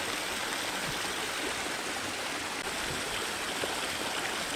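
Small waterfall spilling over a sandstone ledge into a rock pool: steady splashing of falling water.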